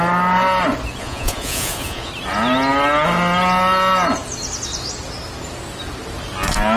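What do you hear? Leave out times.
A tractor engine runs steadily.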